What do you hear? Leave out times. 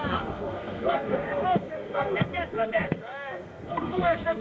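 Many voices talking and calling out at once, overlapping, with no single clear speaker: the chatter of a crowd of spectators.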